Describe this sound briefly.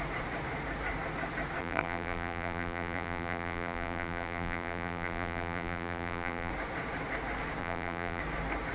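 A steady mechanical hum with a fine, rapid texture, and a few faint plastic clicks scattered through it as a mobile phone's back cover and battery are handled and taken out.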